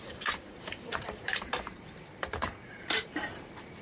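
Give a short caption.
Stainless steel lid and kadai knocking together: light, irregular metal clicks and taps.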